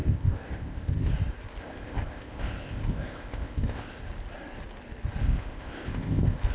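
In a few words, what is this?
wind noise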